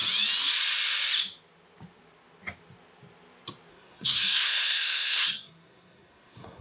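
Power drill-driver running twice, each time for just over a second with a faint rising whine at the start, as it backs Phillips head screws out of a plastic grill. A few faint clicks come between the two runs.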